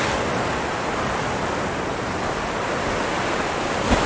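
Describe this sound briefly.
Ocean surf: a steady rush of waves breaking and washing over a rocky shore, swelling and easing slowly.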